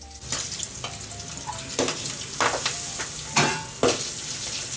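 Cornflour-coated sweet corn kernels hitting hot oil in an aluminium kadai and frying with a sizzle that builds about half a second in. It is broken by several sharp pops, the loudest about three and a half seconds in: kernels bursting and spitting in the oil.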